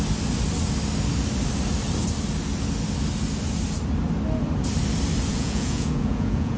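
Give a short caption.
Compressed-air paint spray gun hissing as it sprays pearl white paint, with a few short breaks where the trigger is let off, over a steady low rumble of air in the spray booth.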